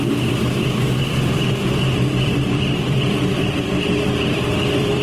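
Steady drone of a car ferry's engines and machinery heard on the vehicle deck: a low hum with a few steady tones and a high whine that pulses evenly.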